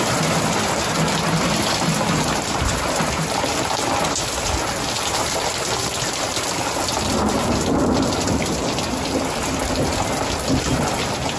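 Rain falling steadily, with thunder rumbling and a louder peal swelling and peaking about seven and a half seconds in.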